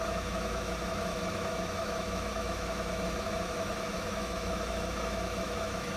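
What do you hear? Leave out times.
Vertical milling machine running.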